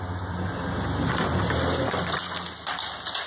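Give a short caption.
Pickup truck engine running under load as it drags a chained tree across the forest floor, with crackling and snapping from the dragged branches and dead leaves.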